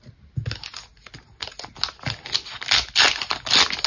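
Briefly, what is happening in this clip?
Match Attax foil booster pack being torn open by hand.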